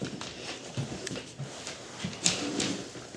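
Soft rustling and scattered light clicks of movement on a bed comforter. A brief louder rustle comes about two seconds in, another just after, and a click near the end.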